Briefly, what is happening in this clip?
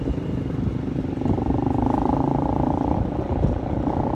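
People's voices, mixed with street noise.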